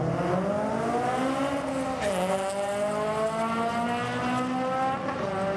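Drag-racing car accelerating hard down the strip from the launch. The engine note climbs, drops once at a gear shift about two seconds in, then climbs steadily again.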